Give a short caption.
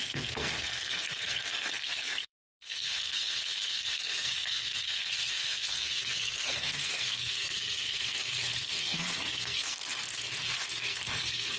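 Salmon fillets frying in melted butter in a grill pan.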